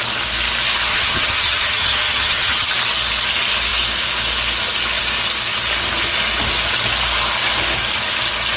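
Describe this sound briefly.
Chicken pieces sizzling steadily as they brown in hot fat in an aluminium pot, with now and then a light scrape of the fork that turns them.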